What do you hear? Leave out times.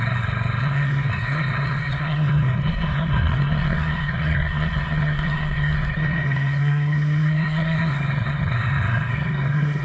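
Motorcycle engine running steadily under way, heard close from the bike itself, its pitch rising and falling several times with the throttle.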